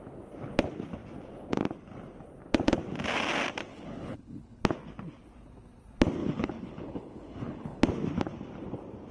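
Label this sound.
fireworks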